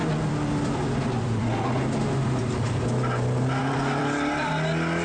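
Competition car's engine heard from inside the cockpit, running hard under load. The revs ease off slightly in the first couple of seconds, then climb steadily from about halfway through as the car accelerates out of a corner.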